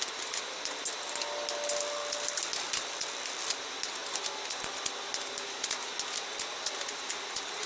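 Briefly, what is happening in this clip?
Torque wrench ratcheting as the water pump bolts are tightened in stages toward 10 newton meters: runs of quick metallic clicks.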